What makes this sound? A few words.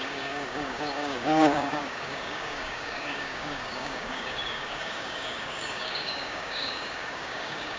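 insect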